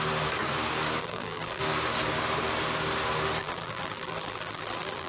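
Steady hum of a running fan or blower, with a couple of faint light clicks about half a second in and about two seconds in.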